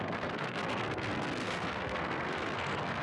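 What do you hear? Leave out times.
Loud, steady rush of wind and road noise from a moving car, with wind buffeting the microphone held at the side window.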